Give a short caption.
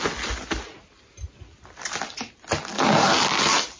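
Clear plastic stretch wrap crinkling and rustling as it is handled, in short bursts.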